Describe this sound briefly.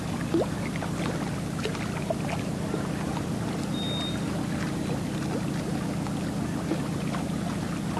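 Steady low drone of ship engines on the water, even throughout, with scattered faint clicks.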